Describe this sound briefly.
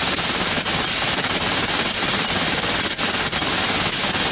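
Steady high hiss from a running automatic screw-inspection machine, with faint irregular clicks throughout.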